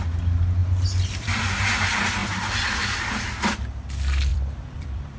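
Water from a garden-hose spray gun hissing into a plastic bucket, then splashing out as the bucket is tipped, with a single knock partway through. Wind rumbles on the microphone.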